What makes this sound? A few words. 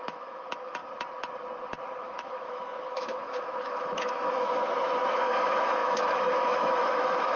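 forging hammer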